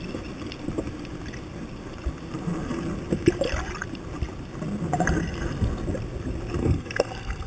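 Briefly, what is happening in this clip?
Muffled underwater ambience heard through a camera's waterproof housing: a steady low rumble with a few short knocks and clicks scattered through it.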